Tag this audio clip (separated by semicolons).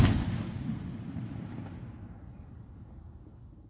bang; bomb; boom; explode; explosion; firework; fireworks; gun; missile; rocket; war